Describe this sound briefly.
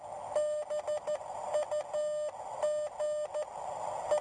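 Morse code sent on a WB9LPU GoBug semiautomatic 'bug' key, heard as a steady mid-pitched sidetone beep keyed on and off in dits and dahs.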